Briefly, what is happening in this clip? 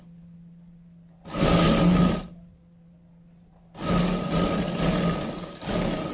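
Surya sewing machine running in three bursts of stitching along a folded fabric strip.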